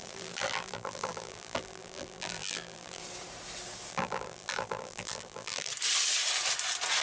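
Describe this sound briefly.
Metal camping cookware being handled and set down on a wooden table: mess tins, lids and pans clinking and knocking, with scraping and rustling between.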